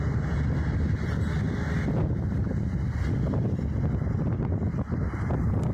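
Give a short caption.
Road traffic passing beneath a footbridge: cars, vans and trucks running by in a steady stream, their engine notes rising and falling as they pass.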